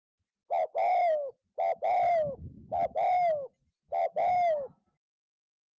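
Spotted dove cooing loudly. It gives four two-part coos, each a short note followed by a longer note that falls in pitch: three in quick succession starting about a second in, then a fourth after a short pause.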